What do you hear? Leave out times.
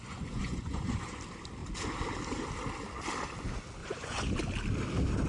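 Shallow floodwater splashing and sloshing as people wade through it and plunge a bamboo polo fish trap into the water, with many short irregular splashes.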